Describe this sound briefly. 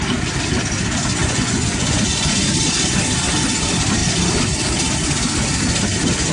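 Steam-driven sawmill machinery running steadily, a continuous mechanical din with no saw cut standing out.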